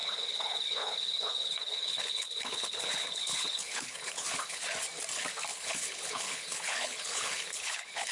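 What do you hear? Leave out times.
Hands rubbing small river fish with salt in an aluminium pot.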